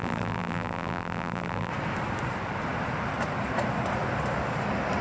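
Blue Bay Shepherd gnawing a raw deer shoulder blade, giving a few faint crunches over a steady low background hum.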